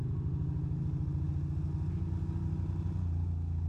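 2006 Ducati Monster 620's air-cooled L-twin engine running at low, fairly steady revs while the bike rolls along, its firing pulses plainly heard.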